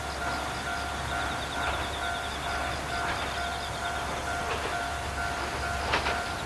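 A railway level-crossing warning bell ringing in a steady repeating pattern as an electric train approaches, with a few sharp clicks from the train's wheels on the rails near the end.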